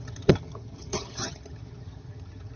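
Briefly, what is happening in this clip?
Several sharp metallic clicks and knocks.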